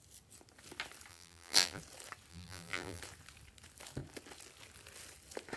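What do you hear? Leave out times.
Hands squishing and kneading slime mixed with foam in a glass dish: wet, irregular crackling and squelching.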